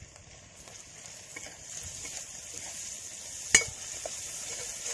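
Sliced onions frying in ghee in a kadai, the sizzle growing louder over the first two seconds as a steel ladle stirs them. About three and a half seconds in, the ladle gives one sharp clink against the pan.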